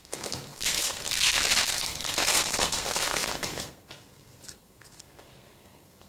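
Foil wrapper of a Pokémon Surging Sparks booster pack crinkling and tearing as it is ripped open and handled, a dense crackle that stops about four seconds in.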